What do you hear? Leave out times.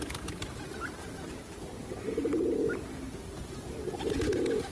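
Soft, low bird calls.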